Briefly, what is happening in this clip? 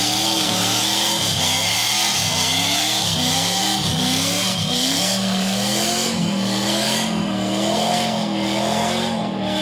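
Pickup truck engine revving hard through a burnout, its pitch rising and falling in quick repeated surges.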